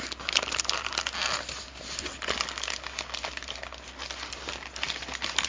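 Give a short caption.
Paper bag being crinkled and crumpled by hand.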